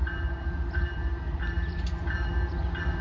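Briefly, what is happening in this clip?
Ferromex GE ES44AC diesel-electric locomotives hauling an intermodal train approach and pass: a low diesel engine drone grows steadily louder.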